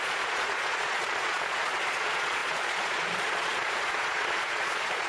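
Large audience applauding steadily: dense, even clapping from a crowd of thousands.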